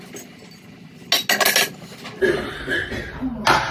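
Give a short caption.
Dishes and cutlery clinking as a dishwasher is unloaded.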